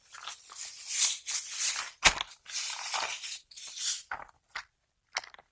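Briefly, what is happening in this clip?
Hands squeezing and kneading a husk-flecked ball of fishing bait on a woven plastic sack, making crunchy rustling handling noises in irregular short bursts with brief silent gaps.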